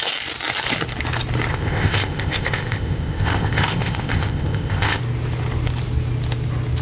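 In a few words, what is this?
foil wrapper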